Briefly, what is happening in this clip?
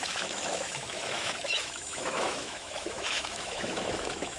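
African elephants drinking and wading at a waterhole: water sloshing and splashing, with scattered small splashes and clicks and a couple of short low swells.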